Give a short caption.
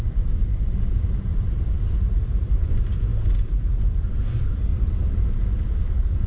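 Steady low rumble of road and engine noise heard inside the cabin of a moving Mercedes-Benz car.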